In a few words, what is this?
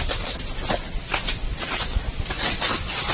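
fiberglass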